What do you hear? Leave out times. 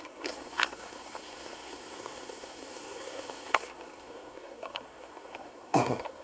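Hoofbeats of a roan Quarter Horse gelding moving on a gravel road, a steady run of small irregular clicks.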